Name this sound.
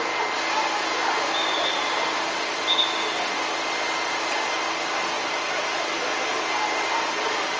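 background voices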